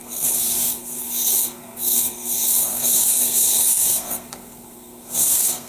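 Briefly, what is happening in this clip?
A can of compressed air (canned air duster) fired through its straw nozzle in a dozen or so short hissing bursts of varying length, blowing wet alcohol ink across the plastic. A single sharp knock comes shortly before the first burst.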